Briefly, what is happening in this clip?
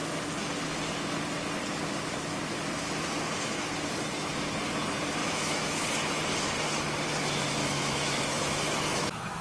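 John Deere combine harvester running while cutting wheat: a steady engine hum with a constant low tone over the rushing noise of the header and threshing, slowly growing louder as it approaches.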